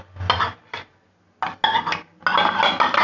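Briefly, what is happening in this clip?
Metal spoon clinking against the inside of a steel-lined mug as dalgona coffee mixture is stirred fast. A few scattered clinks come first.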